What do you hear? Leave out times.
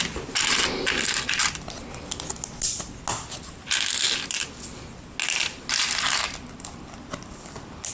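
Small plastic building bricks being sifted from a loose pile and snapped together on a baseplate: irregular light clicks, clatters and short scrapes.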